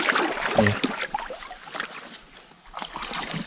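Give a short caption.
Shallow lake water sloshing and splashing in irregular bursts.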